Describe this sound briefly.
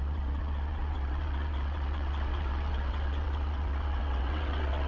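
Semi truck's diesel engine idling close by, a loud, steady low drone.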